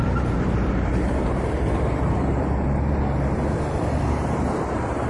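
Road traffic: car engines running close by, a steady low rumble.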